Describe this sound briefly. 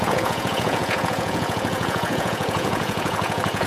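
Small trail motorcycle's engine running steadily at an even speed while being ridden, heard from the rider's seat.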